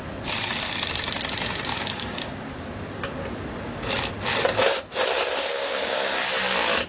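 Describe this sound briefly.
Cordless powered ratchet driving the mounting bolts of a train's pneumatic valve.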